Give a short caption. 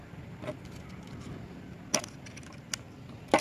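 A few sharp, separate metal clicks and taps from a small tool and hands working on a TT-pattern 30-bore pistol's frame during reassembly.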